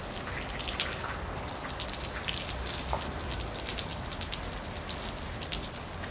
rain and melting snow, water drops from the roof on the sidewalk.
Berlin, Germany, 11 December 2010, 21:15